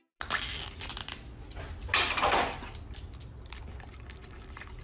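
A dog licking and lapping yogurt from a small plastic cup held in someone's fingers, with crinkling and clicking of the thin plastic, starting about half a second in. A louder rustling burst comes about two seconds in.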